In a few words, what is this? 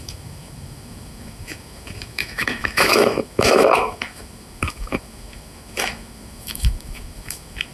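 plastic wrapper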